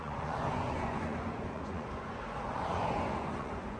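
Road traffic passing: a rushing noise that swells about half a second in and again about two and a half seconds in.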